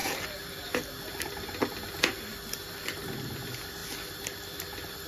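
Wooden spatula stirring thick curry in a clay pot, scraping and knocking against the pot's sides, with a few sharp knocks about a half and one and a half seconds in.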